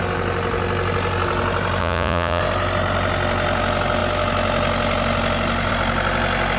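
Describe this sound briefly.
John Deere 6200 tractor's four-cylinder turbo diesel engine running as the tractor drives, a steady hum that grows gradually louder as it comes closer.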